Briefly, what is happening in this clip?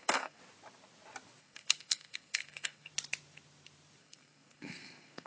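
Lego plastic bricks clicking and knocking as a built-up roof section of bricks is pulled off and handled.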